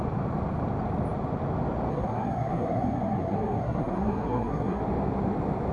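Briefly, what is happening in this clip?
Motor scooter running at low speed in slow, dense traffic, with the steady rumble of surrounding motorbikes and cars.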